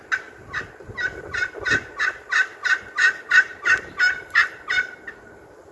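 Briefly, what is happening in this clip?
Curly maple pot-style turkey friction call with a green slate surface, played with a wooden striker.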